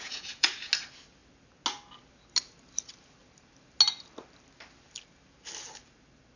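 Eating sounds: chopsticks tapping and clicking against a bowl several times at uneven intervals, and a short slurp of soup near the end.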